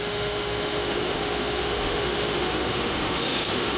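Steady hiss with a faint low hum throughout, with no distinct events.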